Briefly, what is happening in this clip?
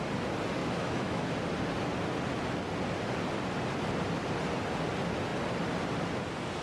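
Small waterfall pouring into a rock pool: a steady rushing of falling water.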